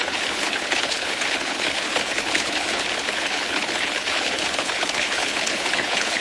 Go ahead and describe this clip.
Reprocessed recording from 2018. Moderate rain recorded in attic. Shingled roof. Discovered mic bump at approx 17-18 secs.